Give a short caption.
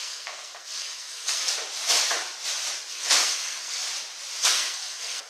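A large plastic bin bag shaken and waved through the air, rustling and crackling in a string of swishes that grow louder.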